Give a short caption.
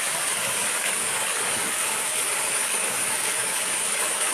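Steady rushing of a mountain waterfall, even and unbroken, with a thin steady high whine above it.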